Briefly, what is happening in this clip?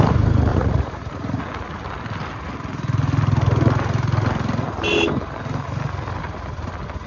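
Royal Enfield Bullet 350's single-cylinder engine, fitted with a short-bottle aftermarket silencer, pulling hard in three surges and easing off between them.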